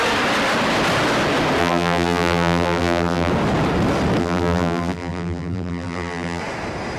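Jet engine noise from fighter jets flying past, mixed with wind buffeting the microphone. About five seconds in it cuts off abruptly to a quieter, duller steady rumble.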